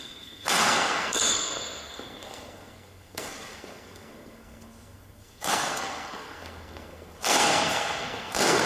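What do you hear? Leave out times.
Badminton rally.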